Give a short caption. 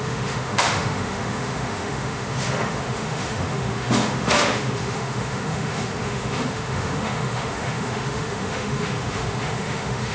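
Steady hum of a commercial kitchen's gas burners and machinery, with a curry simmering in a frying pan and about half a dozen sharp clanks of pans and utensils scattered through it.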